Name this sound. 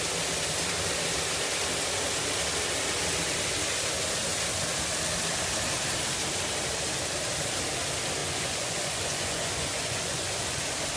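waterfall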